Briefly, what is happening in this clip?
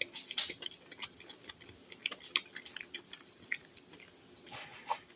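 A person chewing food with the mouth closed: faint, irregular crunches and wet mouth clicks.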